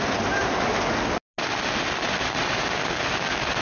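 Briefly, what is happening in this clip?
Steady heavy rain falling on a flooded street.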